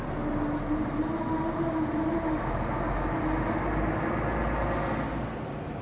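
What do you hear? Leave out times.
Low-flying Schweizer S-269 helicopter passing.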